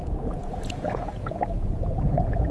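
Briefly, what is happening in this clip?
Low underwater rumble with scattered short wet clicks and pops, a dark soundscape of the kind used for a fish inside a living host's body.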